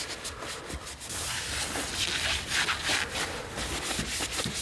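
Oily cloth rag wiping over a laminated wood rifle stock: soft, irregular rubbing strokes.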